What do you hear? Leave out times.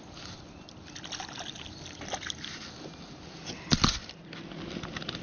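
Lake water lapping and trickling around a plastic kayak as a hand dips into it.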